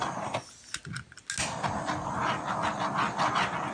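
Handheld butane torch being held over a wet acrylic pour. After a few light clicks, it snaps on with a sharp click about one and a half seconds in, then hisses steadily as it plays over the wet paint.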